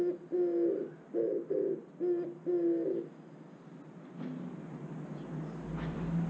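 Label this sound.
dove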